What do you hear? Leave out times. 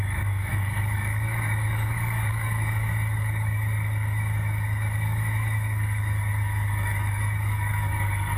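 KTM 990 SMR's V-twin engine and exhaust, heard close to the silencer, pulling steadily at an even cruising speed with only small changes in throttle.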